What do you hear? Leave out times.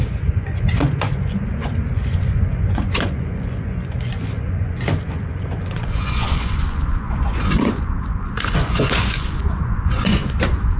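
Hand gardening work in a flower bed.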